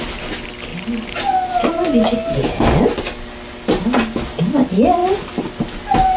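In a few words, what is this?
dog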